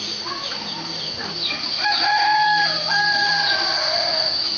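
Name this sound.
rooster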